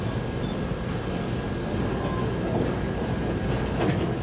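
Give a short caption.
Train cars of a passenger-and-flatcar train rolling past slowly: a steady rumble of wheels on rails with clicking over the rail joints.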